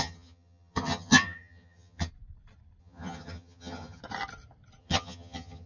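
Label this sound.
clinking objects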